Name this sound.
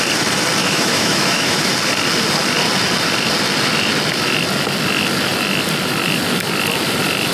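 firework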